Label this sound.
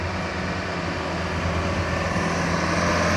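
truck engine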